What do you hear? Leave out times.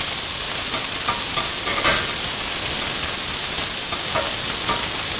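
Chopped green chillies sizzling in hot oil in a stainless steel kadhai, a steady hiss, while a perforated steel spoon stirs them and scrapes and clinks against the pan a few times.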